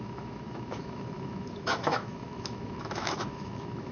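Short handling noises of takeout food and utensils at a styrofoam box: a brief scrape or rustle about two seconds in, a small click, and another rustle about three seconds in, over a faint steady hum.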